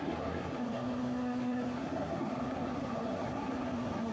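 Car assembly plant ambience: a steady machinery hum with a low droning tone over a broad mechanical wash.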